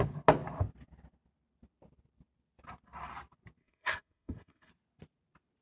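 Knocks and thumps of an HP ProDesk 600 G1 mini PC's metal case being turned over and set down on a desk, the loudest in the first second, followed by a few rustles and sharp clicks as it is handled.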